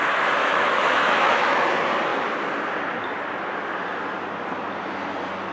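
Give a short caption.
Road traffic noise.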